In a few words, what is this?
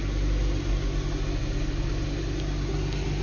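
pickup truck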